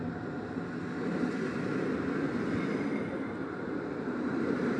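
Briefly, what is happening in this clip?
Intercity train hauled by an EU160 electric locomotive pulling out of the station.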